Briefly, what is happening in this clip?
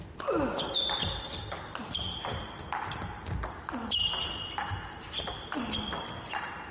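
Table tennis rally.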